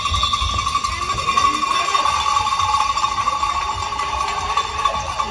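A steady high ringing tone with overtones that fades near the end, over brief squeaks from players' shoes on a sports-hall floor.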